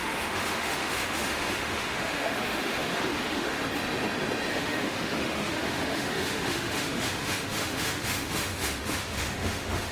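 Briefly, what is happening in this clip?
Freight train cars rolling past at close range: a steady rumble of steel wheels on the rails, with a regular clickety-clack as the wheel sets pass.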